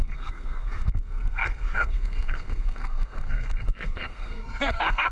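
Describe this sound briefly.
Climbing a steep inflatable vinyl wall by rope with a body-worn camera.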